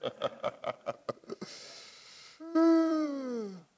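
A person laughing in a quick run of short chuckles, then a breath and a long 'aah' that falls steadily in pitch and stops just before the end.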